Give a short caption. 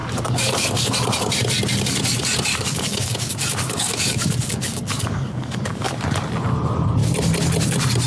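Pressure washer spray blasting and spattering on a Honda welder generator's metal housing and frame, over a steady low hum from the pressure washer.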